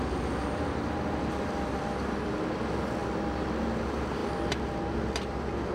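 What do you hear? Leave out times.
Bulldozer's heavy diesel engine running, with scattered sharp clanks and cracks.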